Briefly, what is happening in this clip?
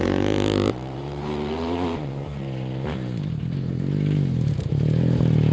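Off-road dirt bike engines revving hard as riders race past, pitch climbing and dropping again and again.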